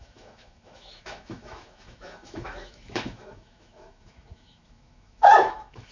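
Newfoundland dog giving a single loud, short bark about five and a half seconds in, a play bark at a cat. Before it come softer short scuffs and clicks.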